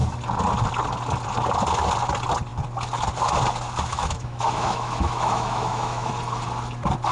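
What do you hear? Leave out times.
Water poured from a plastic bucket into a glass aquarium, splashing and gurgling unevenly, with a few knocks of the bucket, over a steady low hum.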